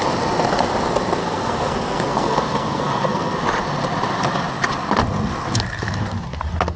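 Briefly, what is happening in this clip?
Skateboard wheels rolling on concrete after a push-off: a steady rumble, with a few sharp clacks from the board.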